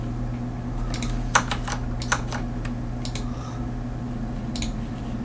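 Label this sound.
keyboard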